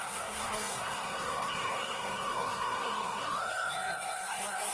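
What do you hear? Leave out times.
Fire truck sirens sounding together as the apparatus pass: a siren winds slowly up and down while others warble rapidly.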